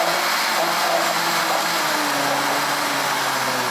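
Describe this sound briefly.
Countertop blender running steadily, mixing a cornmeal cake batter while milk is poured in through the lid.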